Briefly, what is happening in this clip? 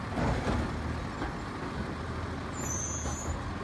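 Automated side-loader recycling truck working a curbside cart: the diesel engine runs under hydraulic load while the lift arm dumps the cart, with repeated bangs and clatter from the cart and the falling recyclables. Several short air-brake hisses are heard, and later the engine's pitch rises as the truck pulls away.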